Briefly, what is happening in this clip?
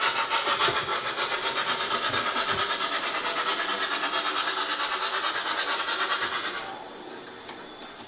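Model steam locomotive's sound decoder (ESU LokSound 5) playing exhaust chuffs as the Gauge 1 Prussian T3 starts away.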